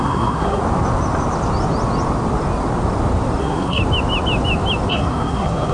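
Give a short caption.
Steady outdoor rumble of wind on the microphone.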